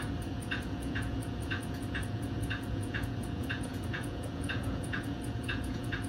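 Clock ticking steadily and faintly, about two ticks a second, over a faint steady hum.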